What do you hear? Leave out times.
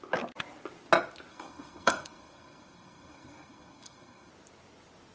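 Metal serving spoon clinking and scraping against the stoneware crock pot insert and a ceramic plate as meatballs in sauce are spooned out.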